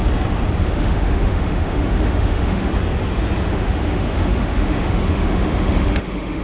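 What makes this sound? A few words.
freight train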